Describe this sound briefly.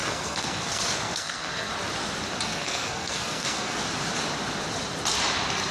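Ice hockey in play: skates scraping and carving on the ice under a steady rink noise, with several sharp knocks of sticks and puck.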